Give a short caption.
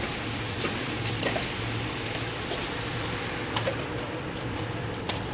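Scattered light clicks and rustles of set-top box accessories and a clear plastic pouch being handled, over a steady hiss with a low hum.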